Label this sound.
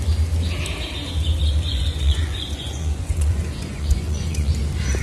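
ambience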